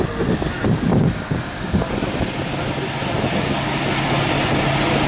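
Kubota M7151 tractor's 6.1-litre four-cylinder diesel engine running under way with a round baler in tow. About halfway in, a steady engine drone comes up and grows louder as the tractor heads toward the microphone.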